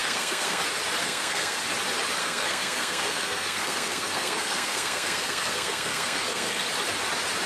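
Steady, even hiss of outdoor background noise, with a single click near the end.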